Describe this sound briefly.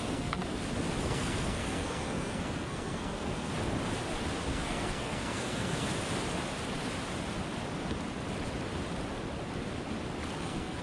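Steady loud rush of whitewater on a steep creek.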